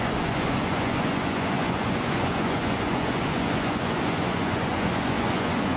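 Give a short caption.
River in flood pouring over falls and rapids: a steady, loud rush of whitewater.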